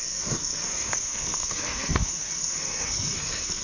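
Mountain bike ridden down a dirt forest trail: tyre and drivetrain rumble with sharp knocks as the bike hits bumps, the loudest about two seconds in, over a steady high-pitched hiss.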